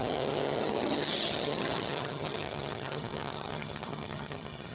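An oncoming passenger train passing close by on the next track, heard from an open door of a moving train: a loud rush of noise and wind as the electric locomotive goes by in the first two seconds, then the rapid clatter of its coaches' wheels streaming past, with wind buffeting the microphone.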